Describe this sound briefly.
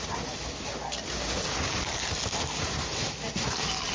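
Close-up eating sounds: a crisp quesadilla being bitten and chewed.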